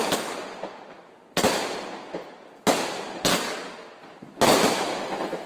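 "Golden Fox" aerial firework going off overhead. It gives a series of sharp bangs, some in close pairs, about every second or so, each trailing off slowly.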